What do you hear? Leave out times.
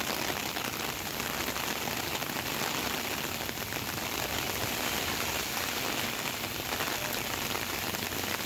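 Heavy rain pouring onto a flooded road, a dense, steady hiss of drops on water and pavement.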